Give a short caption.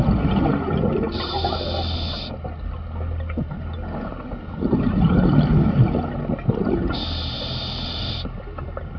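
Scuba diver breathing through a regulator underwater.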